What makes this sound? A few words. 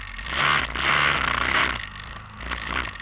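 quad bike engine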